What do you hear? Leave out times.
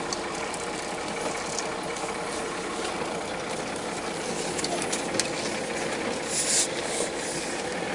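Toyota Land Cruiser 60 Series engine running steadily at low revs, heard from inside the cab as it creeps along a rough sandy track.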